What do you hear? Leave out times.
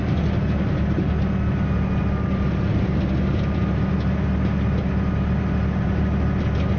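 Valtra T174D tractor's six-cylinder diesel engine running steadily under load while it pushes a front-mounted snow plough through deep snow, with a faint whine and scattered knocks.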